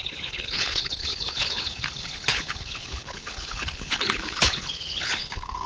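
Black bear footsteps in dry leaf litter: irregular crunching, rustling and sharp cracks of twigs as the bear walks up close. A short steady whistle-like tone sounds near the end.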